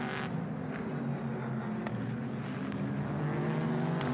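GT300 race cars, a Nissan GT-R GT3 and a Toyota GR Supra, running at racing speed on track; their engine note rises and falls and steps in pitch a few times.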